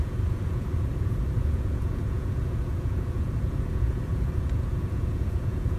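VW Jetta Mk6 engine idling, heard from inside the cabin as a steady low rumble.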